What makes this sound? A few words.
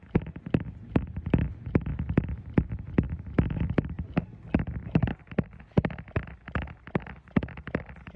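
footsteps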